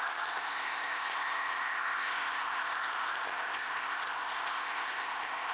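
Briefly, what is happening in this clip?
Steady light rain.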